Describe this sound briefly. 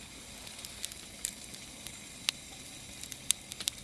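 Wood fire crackling, with sharp pops at irregular intervals over a low rumble of flames.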